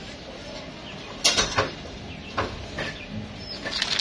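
Two wrapped candy eggs, a Kinder Joy and a yellow egg, handled in the hand, making a few short crinkling rustles of their plastic wrappers. The loudest is a quick cluster about one and a half seconds in, with smaller rustles after it.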